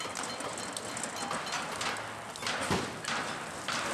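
A heavy thud about three seconds in, the loudest thing here, over a dense crackling layer of noise and short clicks.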